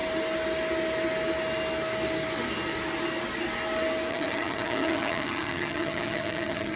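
Vacuum cleaner running steadily over carpet, a constant motor whine over a steady rush of air.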